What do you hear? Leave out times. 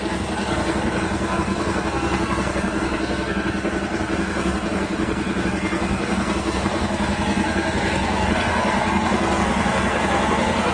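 Yamaha RMAX 1000 side-by-side's parallel-twin engine idling steadily.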